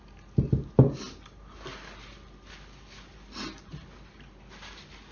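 A few sharp thumps a little over half a second in, then soft rustling as a paper towel is pulled out and handled.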